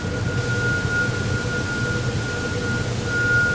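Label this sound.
tone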